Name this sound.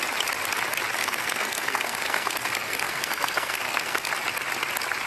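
audience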